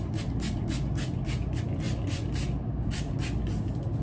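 A finger-pump mist bottle of curl refreshing spray is pumped rapidly, a quick run of short hissing squirts about four a second, with a brief break a little before three seconds in.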